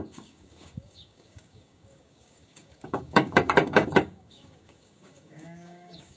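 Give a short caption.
Sheep bleating.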